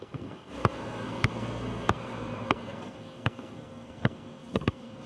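A series of sharp knocks, about one every half second to second, over a buzzing hum that runs from about half a second in to about two and a half seconds in.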